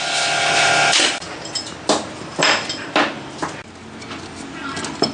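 Cordless drill motor running for just under two seconds, driving a screw into wooden formwork, then stopping. Four separate sharp knocks follow.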